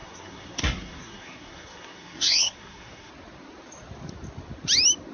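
A single knock about a second in, then two short rising chirps from a caged canary, a couple of seconds apart.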